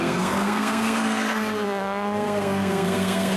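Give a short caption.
Rally cars at full throttle passing one after another on a gravel stage, with engine revs climbing and dropping through gear changes and lifts.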